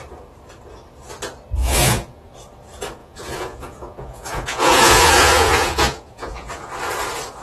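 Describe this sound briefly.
Self-adhesive linen hinging tape being pulled off its roll and handled over the mat board.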